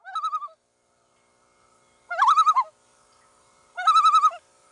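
A bird giving three short quavering calls, each wavering rapidly in pitch; the second and third are louder than the first.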